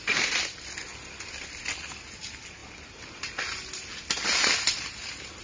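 Footsteps crunching and rustling through dry grass and leaves: a few irregular soft crunches, the longest about four and a half seconds in.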